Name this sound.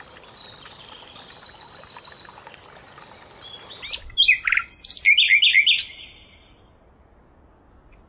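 birds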